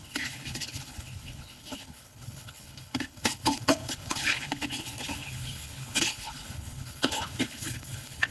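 Metal ladle scraping and clinking irregularly against a steel wok while fried ginger is scooped out of hot oil, with a light sizzle of the oil beneath.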